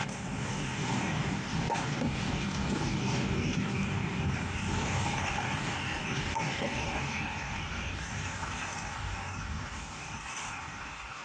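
Boiling seeraga samba rice and its water poured from a metal saucepan into a cloth-lined strainer, the water splashing and draining through. Twice, about two seconds and six and a half seconds in, a sharp metal knock with a smaller one just after.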